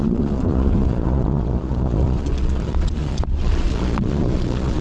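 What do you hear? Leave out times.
Nukeproof Mega mountain bike descending a wet, leaf-covered dirt trail.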